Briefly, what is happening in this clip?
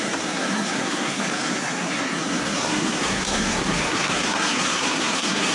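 Shallow creek water running over rocks, a steady trickle.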